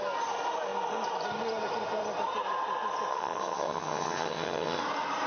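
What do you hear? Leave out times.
Futsal match on a hardwood indoor court: repeated sharp knocks of the ball being kicked and bouncing on the floor, short squeaks of players' shoes and raised players' voices, echoing in a large hall.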